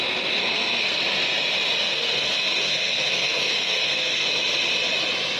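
Alfawise V10 Max robot vacuum cleaning a shaggy carpet: its suction fan and brushes give a steady, airy, high-pitched rushing noise that eases slightly near the end.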